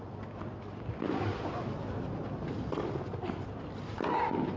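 Tennis ball struck with racquets in a baseline rally: three sharp hits about a second and a half apart, the last followed by a short cry from the hitting player.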